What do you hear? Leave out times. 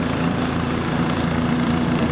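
Pressure washer running steadily with a constant hum.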